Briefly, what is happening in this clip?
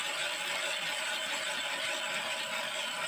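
Ice auger, driven by a cordless drill, boring through lake ice: a steady motor whine over the grind of the blades cutting ice.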